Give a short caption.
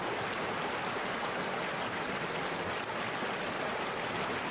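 Shallow mountain stream rushing and splashing over rocks, a steady loud flow of water.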